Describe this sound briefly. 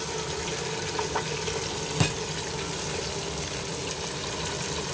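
Whole fish frying in hot oil in a stainless steel pot.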